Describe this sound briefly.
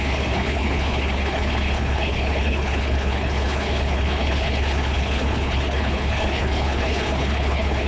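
Helicopter in cruise heard from inside the cabin.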